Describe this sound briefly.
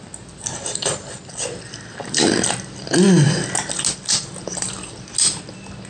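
Close-up chewing and mouth noises of a person eating soft meatballs in gravy, with scattered sharp clicks of a metal fork and knife against a plastic tub.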